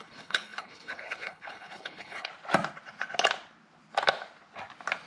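Foam air filter being worked onto its plastic cage by hand: irregular rubbing and scuffing of foam against plastic, with sharp plastic clicks.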